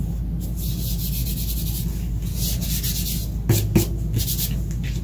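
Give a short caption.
A hand rubbing and pressing a cardstock photo mat down onto a scrapbook page to set the glue: soft papery swishes on and off.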